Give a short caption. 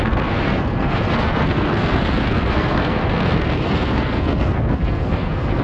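Loud, steady wind rumble and buffeting on a GoPro Hero 7 Black's built-in microphone.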